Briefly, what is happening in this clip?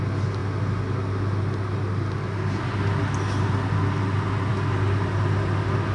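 Steady low electric motor hum, such as a kitchen appliance running, with a few faint clicks.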